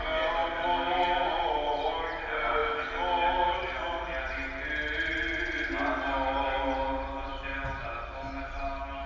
Fournes, Crete, street, church
morning mass in nearby chuech
Fournes, Greece, 26 April 2019